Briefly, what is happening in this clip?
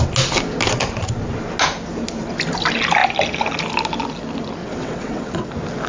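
A plastic bottle of Milkis carbonated milk soda being twisted open, with a short hiss of escaping gas and a few cap clicks.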